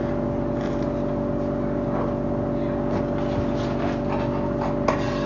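Steady background hum of a running motor or appliance, a drone with several held tones, with a faint click about five seconds in.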